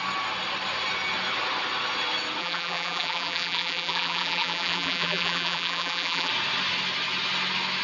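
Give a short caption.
Band sawmill blade cutting lengthwise through a white meranti log, a steady high-pitched saw noise with a faint low machine hum underneath, running without a break.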